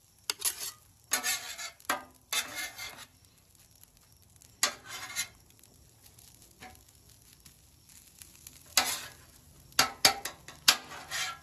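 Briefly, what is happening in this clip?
Metal bench scraper and spatula scraping and clacking on a steel flat-top griddle, tossing and chopping fried rice, over a faint sizzle.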